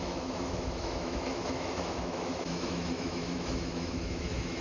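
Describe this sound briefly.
Airbus A400M's four turboprop engines and eight-bladed propellers running on the ground: a loud, steady drone of several held tones over engine hiss.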